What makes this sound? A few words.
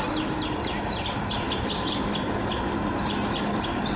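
bird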